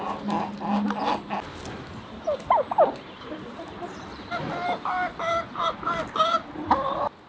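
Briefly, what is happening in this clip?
Farmyard poultry calling: chickens clucking, with a goose among them, in many short calls.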